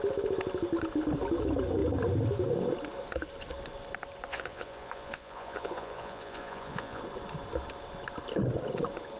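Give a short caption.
Sound recorded underwater over a seagrass bed.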